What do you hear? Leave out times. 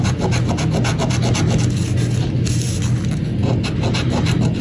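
A coin scratching the coating off an instant lottery scratch-off ticket, in many quick short scraping strokes with no pause.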